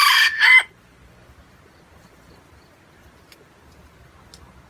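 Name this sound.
rooster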